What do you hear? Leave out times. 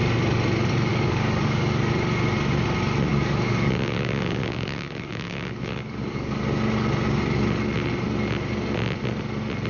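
Petrol engine of a Woodland Mills HM126 portable bandsaw mill running steadily while the band blade saws through a poplar log.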